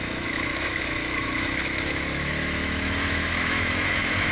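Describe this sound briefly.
Dual-sport motorcycle engine running at low speed over a rutted dirt trail, with occasional knocks and rattles from the rough ground.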